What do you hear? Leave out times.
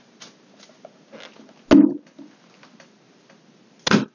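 Handling of a Bible while looking up a passage: about six scattered light knocks and clicks with faint paper rustling between them.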